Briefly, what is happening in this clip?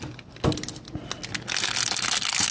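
Small clear plastic bag of LEGO pieces crinkling as it is handled, in several bursts with short pauses between.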